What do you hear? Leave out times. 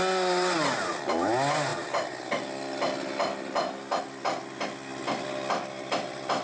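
Chainsaw cutting into a large timber beam at high revs.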